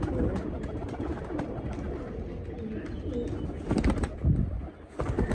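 Domestic pigeons cooing steadily in the loft, with a flurry of wing flaps about three and a half seconds in and another just before the end as young pigeons are released from the hand and take off.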